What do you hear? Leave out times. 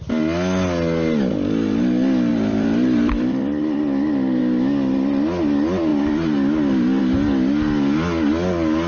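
2017 Husqvarna TE 250 two-stroke enduro engine under load. It starts at a low idle.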